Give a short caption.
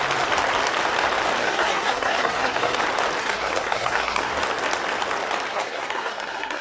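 Crowd applause, many hands clapping together.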